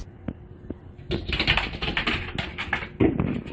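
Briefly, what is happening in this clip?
A cat splashing water with its paw in a stainless steel bowl.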